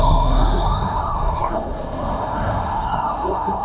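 Passengers letting out a long, drawn-out "whoa" together, slowly falling in pitch, as an amphibious Duck tour vehicle splashes into the river. The vehicle's engine runs low underneath, with rushing water.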